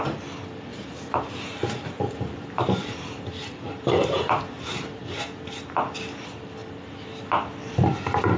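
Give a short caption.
Kitchen knife chopping boiled egg on a wooden cutting board, in irregular taps.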